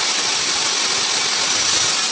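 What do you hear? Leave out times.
Table saw running and cutting wooden hexagon pieces, trimming their edges to an equal size on a hexagon-cutting sled; its high whine dips briefly several times as the blade cuts.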